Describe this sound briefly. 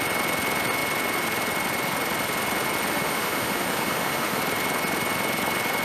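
Leonardo AW159 Wildcat HMA.2 helicopters flying by: rotor chop with a rapidly pulsing turbine whine.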